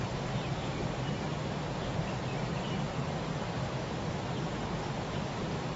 The sound of water, Bird calls, Bird and Stream, Chicken calls
Zoom H2n MS+XY